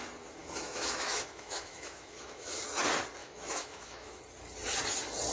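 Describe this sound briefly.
Fine white powder falling from a hand into a plastic tub, with soft rustling swishes as each handful drops and the hand rubs through the powder. The swells come several times.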